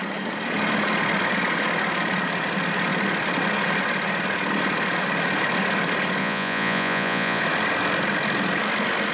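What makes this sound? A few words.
outboard motor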